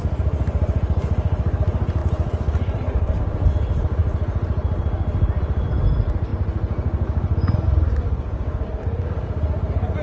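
Small motorcycle engine running steadily with wind rushing over the microphone as it rides along the road.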